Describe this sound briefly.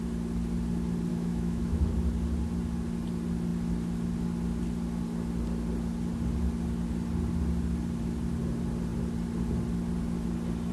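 Steady low mechanical hum, like an idling engine.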